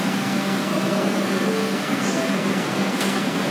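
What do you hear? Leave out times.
R142 subway car standing at the platform, its onboard equipment giving a steady, even hum with a low constant tone.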